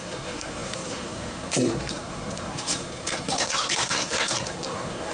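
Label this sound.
handling noise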